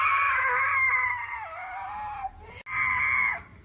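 Baby letting out a long, high-pitched squeal that sags slightly in pitch, followed about three seconds in by a second, shorter squeal.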